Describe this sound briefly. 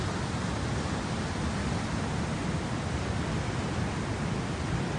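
Rushing floodwater pouring across a road and through woods, a steady rushing noise.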